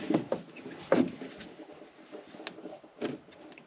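Hands working under a boat's deck panel: scattered light knocks and clicks, with a sharper knock about a second in.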